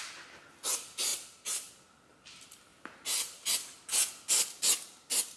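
Aerosol spray can giving about ten short squirts onto a scooter's rear shock absorber, each a brief high hiss, roughly two a second, with a short pause in the middle.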